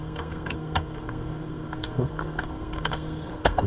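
Computer keyboard keystrokes: a dozen or so sharp, irregularly spaced key clicks over a faint steady low hum.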